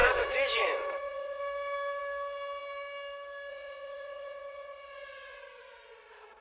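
The final held note of a hip-hop track: after the last vocal glides die away in the first second, a single steady tone rings on, fading slowly over about five seconds before cutting off into silence.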